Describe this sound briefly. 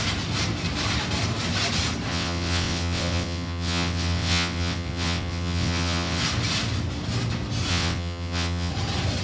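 Children bouncing on a trampoline: an irregular run of soft thumps and rustles from the mat, over a steady low rumble.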